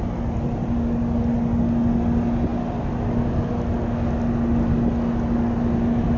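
Low, steady drone of ships' engines across the water, from the harbour tug and the container ship, with a steady hum that comes in about a second in and stops near the end. Wind rumbles on the microphone underneath.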